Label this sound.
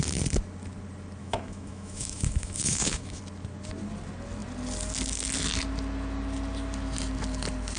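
fruit peel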